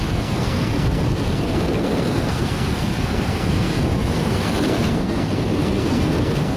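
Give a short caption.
Strong wind buffeting the microphone over the steady rush of breaking surf.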